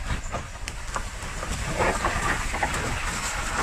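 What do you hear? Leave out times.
Rustling and crackling of leaves and bamboo branches being handled.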